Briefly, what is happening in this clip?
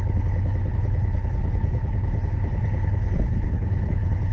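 Yamaha Ténéré adventure motorcycle's parallel-twin engine idling steadily while stopped, heard close up from the rider's helmet microphone.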